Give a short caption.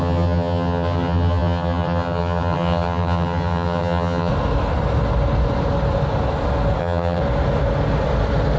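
Gleaner combine harvester running while it cuts soybeans with its draper header: a steady mechanical hum with a held whine, growing gradually louder as the combine approaches.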